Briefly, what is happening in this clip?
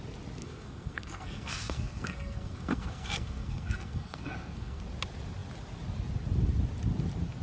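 Wood campfire crackling.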